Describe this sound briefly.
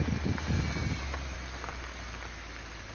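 Moving car's engine drone and road noise on a rough dirt track, steady and low-pitched with rumble from the road surface.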